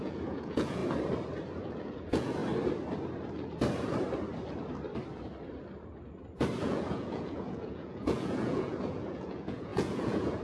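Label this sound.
fireworks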